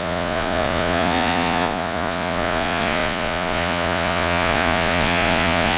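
FPV quadcopter's brushless motors and propellers whining in flight, the pitch wavering a little with throttle, then climbing sharply near the end as the throttle is pushed up. A rush of air noise sits under the whine.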